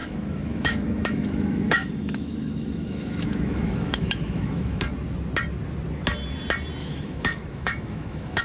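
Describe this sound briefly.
Hand-hammer blows on red-hot leaf-spring steel against an anvil.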